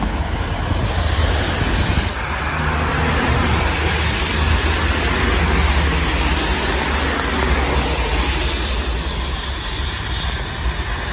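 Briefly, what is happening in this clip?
Steady rumble of a road vehicle in traffic.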